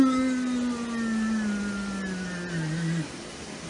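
A person's long, drawn-out wordless vocal cry, one voice sliding slowly down in pitch for about three seconds, then breaking off.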